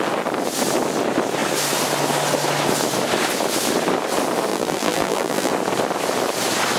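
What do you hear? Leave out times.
Strong wind buffeting the microphone over rushing water and spray, as a 29er skiff planes fast downwind through chop in winds of about 14 m/s. The noise is loud and steady throughout.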